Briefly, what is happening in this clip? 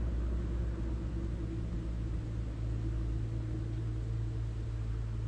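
A motorboat engine running nearby.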